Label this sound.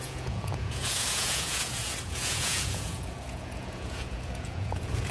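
leaves rustling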